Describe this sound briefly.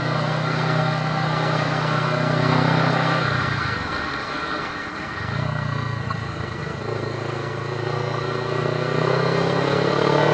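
Kawasaki ER-6n's parallel-twin engine under way, pulling up through the revs in repeated rising sweeps and dropping back at the gear changes.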